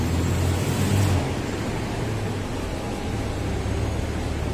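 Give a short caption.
Street traffic: car engines running as vehicles pass.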